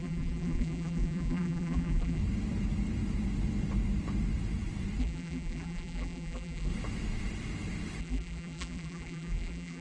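Steady low rumble of a Ryanair Boeing 737 taxiing, heard from inside the cabin, with a faint steady engine whine. It eases slightly quieter in the second half.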